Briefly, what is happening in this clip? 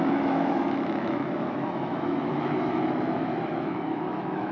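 Several late model race cars running laps together on a short oval, a steady engine drone whose pitch slowly rises and falls as the pack goes round.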